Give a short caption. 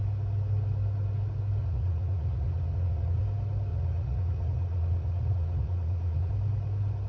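Washing machine running on a quick 30 °C programme, a steady low hum with no change in pace.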